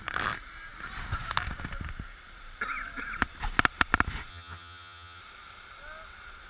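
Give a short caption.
A river-rapids raft boat riding turbulent water.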